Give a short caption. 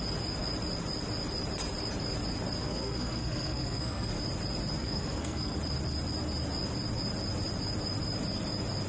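Insects trilling steadily: a continuous, high-pitched, finely pulsing chorus that does not let up.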